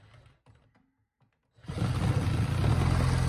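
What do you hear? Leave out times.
Reciprocating saw with a fine-tooth metal-cutting blade cutting through PVC drain pipe in two runs.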